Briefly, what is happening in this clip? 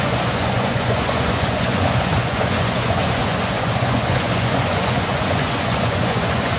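Small forest waterfall pouring over rocks.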